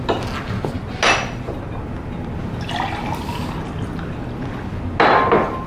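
A drink poured into a glass, with two sharp clinks of glass, the louder one near the end.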